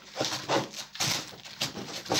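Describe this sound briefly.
A cabbage half is pushed back and forth over the blade of a wooden hand cabbage shredder, slicing it into shreds.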